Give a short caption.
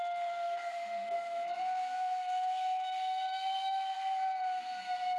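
Steam locomotive's whistle blowing one long, loud, steady note.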